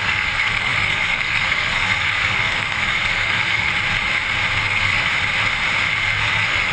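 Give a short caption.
A car driving at speed, heard from inside the car: a steady loud drone of engine, tyre and wind noise.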